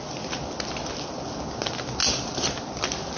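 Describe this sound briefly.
Thin sticks snapping as firewood is broken up.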